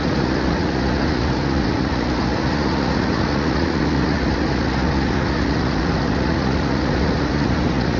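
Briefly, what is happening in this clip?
BMW R1250GS Adventure's boxer-twin engine running at a steady cruise, holding an even note, under a loud rush of wind over the front-mounted action camera.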